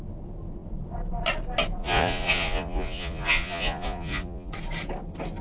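Stainless steel plate and bowl clinking and knocking as they are handled and moved: a scatter of sharp clicks and short rattles, with one sharper knock about three and a half seconds in.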